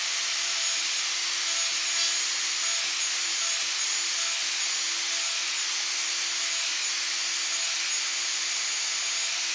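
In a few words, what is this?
router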